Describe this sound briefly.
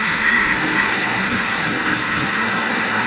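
A Thermomix motor running steadily, whipping cream with its butterfly whisk attachment, giving an even whir.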